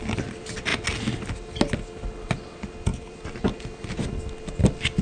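Irregular small clicks and taps as cinewhoop prop ducts are handled and pressed onto a drone frame by hand, over a faint steady hum.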